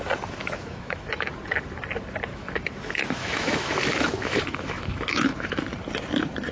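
A goat chewing hand-fed food close to the microphone: quick, irregular crunching and biting clicks, with a short breathy rush about halfway through.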